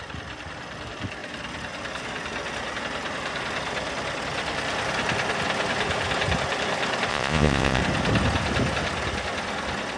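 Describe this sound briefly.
Heavy diesel truck engine idling steadily, growing slowly louder.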